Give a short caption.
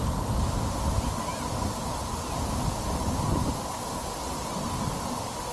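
Ayn Khor waterfall pouring into its plunge pool: a steady, heavy rush of falling water with a deep rumble.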